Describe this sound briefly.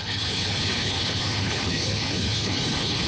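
Norfolk Southern freight train's diesel locomotive air horn, a multi-note chord.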